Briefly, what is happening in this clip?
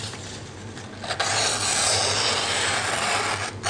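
A couple of knocks as knives are handled on the wooden table.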